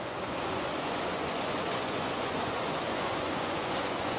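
Steady rushing of water over river rapids, fading in at the start.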